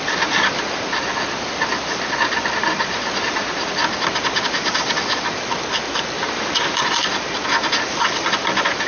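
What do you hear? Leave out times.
A cotton swab damp with acetone scrubbing over a cello's varnished wooden top, giving faint, irregular scratchy strokes with a few sharper ticks.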